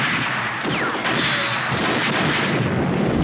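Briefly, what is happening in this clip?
Flamethrower firing in a film soundtrack.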